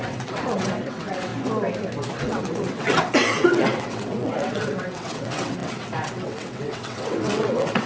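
Quick, irregular clicks of a 4x4 Rubik's cube's plastic layers being turned in rapid succession during a speedsolve, with people talking in the background.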